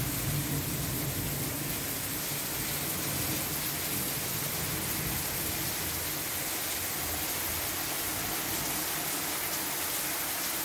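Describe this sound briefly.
Steady rain hiss.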